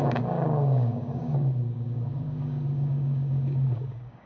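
2012 Infiniti G37's 3.7-litre V6 with freshly fitted Stillen Gen 3 cold air intakes, its revs falling back from a blip into a steady idle, with one sharp click about a third of a second in. The sound fades out near the end.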